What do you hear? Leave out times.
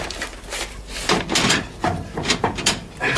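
Irregular clanks and knocks of a wood-fired iron kitchen range being stoked: metal lids and the firebox door handled while wood is pushed in. The range is smoking because the wood is too green.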